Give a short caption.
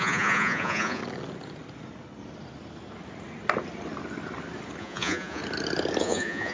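Harley-Davidson motorcycles riding in one after another, their V-twin engines running and revving, the sound swelling and fading as each bike passes.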